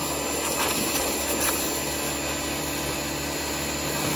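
Pressure washer running steadily, its water jet spraying into a bucket of car-wash soap to foam it up. The pump's whine begins to fall away right at the end.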